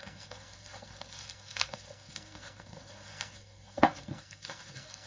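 Plastic bubble wrap and cardboard box flaps rustling and crinkling as a wrapped package is handled and lifted out of its box, with a few sharp clicks, the loudest about four seconds in.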